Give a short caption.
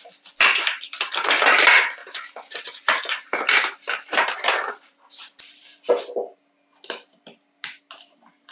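Water poured steadily from a container into a clear plastic tub of dismantled vacuum-cleaner housings, ending with one sharp knock.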